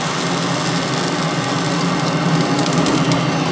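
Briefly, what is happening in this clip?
Electric hot-air charcoal lighter running, its fan whirring steadily as it blows hot air into lump charcoal, which throws off sparks.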